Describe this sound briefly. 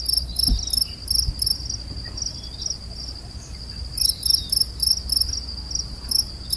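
Crickets chirping.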